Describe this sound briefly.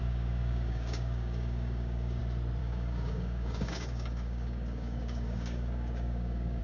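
Bobcat CT2025 compact tractor's diesel engine running steadily as the tractor works with its toothed front loader bucket.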